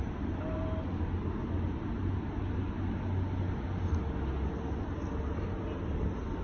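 Steady low rumble of city traffic.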